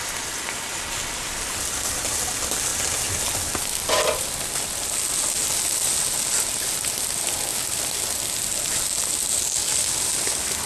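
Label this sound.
sizzling steak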